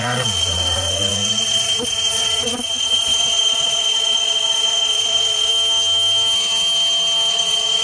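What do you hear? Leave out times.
Bee vacuum running with a steady motor whine as its hose draws bees off an exposed colony.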